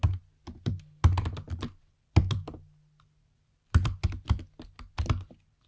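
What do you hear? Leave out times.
Laptop keyboard being typed on: irregular clusters of keystrokes.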